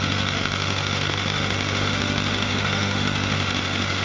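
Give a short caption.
Allis-Chalmers farm tractor engine running steadily under load as the tractor pulls a weight-transfer sled at low speed.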